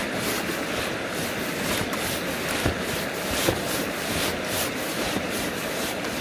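Steady rushing of a river flowing past a gravel bank, with two faint clicks about two and a half and three and a half seconds in.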